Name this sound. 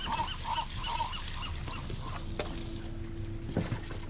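gull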